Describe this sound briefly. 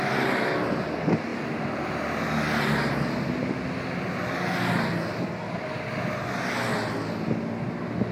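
Police motorcycles of a motorcade escort riding past on a city street, their engines running steadily.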